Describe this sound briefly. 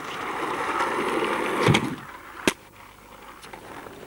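Skateboard wheels rolling on asphalt, a rushing noise that swells and fades in waves. Several sharp clacks from the board break through it.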